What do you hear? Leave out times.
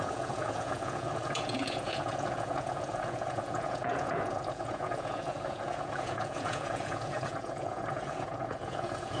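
Pasta and chicken with a little added water cooking in a pan on the stove, a steady simmering hiss, with a few light knocks against the pan.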